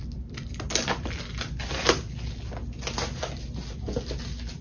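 Plastic shrink wrap being torn and peeled off a Blu-ray SteelBook case, crinkling, with sharper crackles about once a second.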